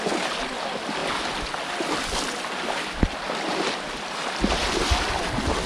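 Shallow water splashing and sloshing as many people wade through a flooded wetland and plunge bamboo polo fish traps into it, with a sharp knock about three seconds in. Near the end a low rumble of wind on the microphone joins in.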